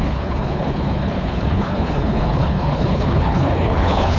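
Steady city street noise from traffic, with a city tram running along its rails beside the pavement.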